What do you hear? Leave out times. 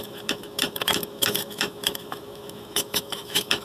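Irregular small clicks, taps and scrapes of fingers handling a low-temperature-differential Stirling engine's parts: the thin displacer rod, the foam displacer and the clear plastic cylinder.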